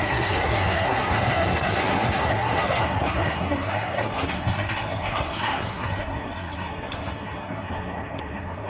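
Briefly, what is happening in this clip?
A goods train's freight wagons rolling past on the rails: a steady rumble and rattle of wheels on track.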